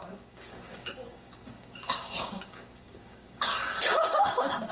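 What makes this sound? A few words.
cough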